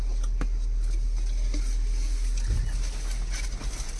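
Cabin noise of a Jeep Wrangler driving down a rough dirt track: a steady low rumble from the engine and tyres, with sharp knocks and rattles as it goes over bumps, a heavier jolt near the end.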